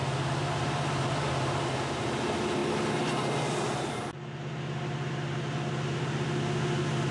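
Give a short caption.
Two CN diesel-electric freight locomotives, an EMD SD70M-2 and a GE ET44AC, running at track speed. Their engines hold a steady low drone under a rising wash of wheel-and-rail noise, growing louder as they approach and pass.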